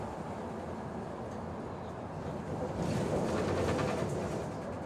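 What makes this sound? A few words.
bus engine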